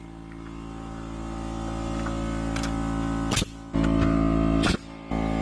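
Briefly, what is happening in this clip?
Porter-Cable pneumatic framing nailer firing nails to toenail wooden roof rafters, with sharp shots at irregular intervals, about seven in all.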